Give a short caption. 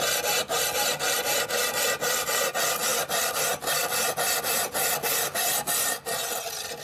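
Titanium-carbide grit rod saw in a hacksaw frame sawing through a ceramic tile in quick, even back-and-forth strokes, cutting on both the push and the pull while following a curved line.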